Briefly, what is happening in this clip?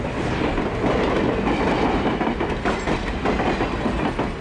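Reading & Northern 425 steam locomotive's whistle blowing a chord as it passes close by, the pitch bending slightly.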